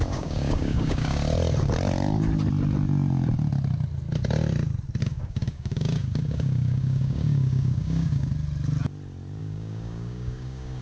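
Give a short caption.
Kawasaki KLX140L pit bike's single-cylinder four-stroke engine, heard from on the bike while it is ridden hard on a dirt trail. The revs climb and fall repeatedly as the rider works the throttle and gears, with clattering and a few sharp knocks from the bike over bumps.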